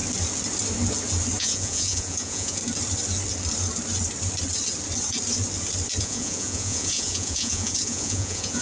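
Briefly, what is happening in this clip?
Diced onion sizzling faintly in hot oil in a nonstick frying pan, a steady hiss with scattered crackles and pops of spattering oil.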